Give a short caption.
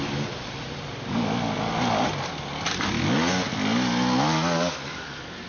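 Enduro dirt bike engines revving in repeated bursts, pitch climbing and dropping again and again, with several bikes running at once.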